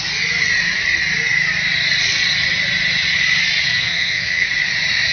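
Pressure-washer foam cannon spraying thick foam: a steady high hiss that cuts off suddenly near the end.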